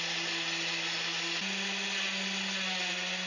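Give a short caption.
Rotary tool on a flexible shaft spinning a sanding drum against a small metal part.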